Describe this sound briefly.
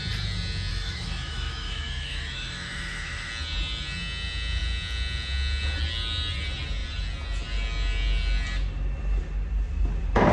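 Small cordless detailing clipper buzzing steadily as it trims eyebrows.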